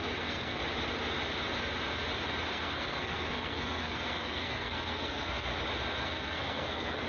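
Steady hum and hiss of trains standing idle at a station platform, with no sudden noises.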